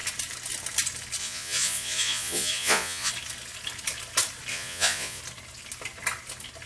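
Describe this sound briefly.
Three eggs frying in hot oil in a nonstick frying pan: a sizzle that starts as they go in and carries on steadily, with frequent sharp crackles and pops.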